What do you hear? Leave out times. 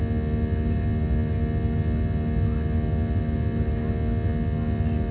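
Airliner engines and airflow heard inside the cabin during the climb after takeoff: a steady loud drone with several steady whining tones held above it.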